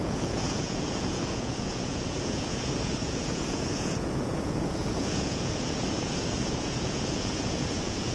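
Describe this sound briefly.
A 2000 hp gas-turbine racing jet boat running at speed, heard from inside its cockpit: a steady loud roar of turbine and rushing water, with a steady high whine over it.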